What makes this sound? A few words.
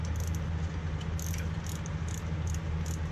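ratchet wrench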